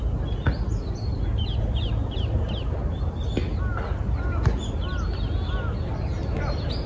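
Small birds calling repeatedly in short, curved chirps over a steady low rumble, with one sharp click about four and a half seconds in.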